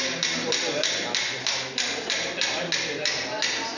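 Mallet striking a metal hip-replacement instrument, a femoral rasp, being driven into the end of a model femur. The sharp knocks come in a steady rhythm of about three a second.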